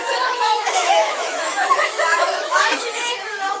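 Many voices chattering and talking over one another at once, a steady hubbub of listeners in a large room.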